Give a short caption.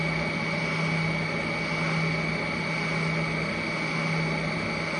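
Benchtop spindle sander running steadily as a pine block is sanded against its drum.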